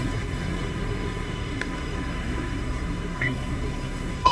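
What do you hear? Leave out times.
Subaru Legacy 2.0GT's turbocharged EJ20 flat-four engine starting and settling into a steady idle at about 1,000 rpm.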